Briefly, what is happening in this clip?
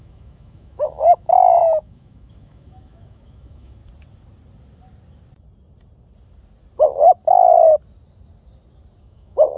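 Spotted dove cooing.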